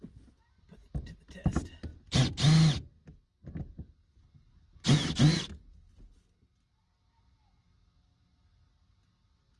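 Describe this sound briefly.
Cordless drill/driver with a T15 Torx bit running in short bursts to back out interior trim screws, with knocks from handling the tool against the trim in between. The bursts come in two groups.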